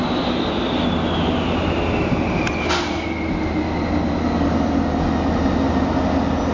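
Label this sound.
diesel locomotive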